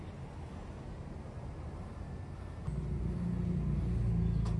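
Road traffic: a steady low rumble of passing vehicles, with a heavy vehicle growing louder about two and a half seconds in and easing off near the end. A faint click about four and a half seconds in.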